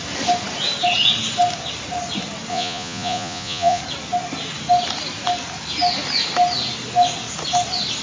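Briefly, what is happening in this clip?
Birds calling.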